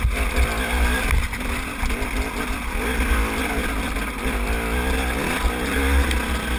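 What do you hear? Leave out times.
Enduro dirt bike's engine running under load as it climbs a rocky trail, with scattered knocks and clatter from the bike striking rocks.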